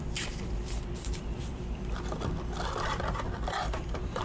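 A trading card and its clear plastic sleeve being handled: light scraping and rustling of plastic, with a few sharp clicks.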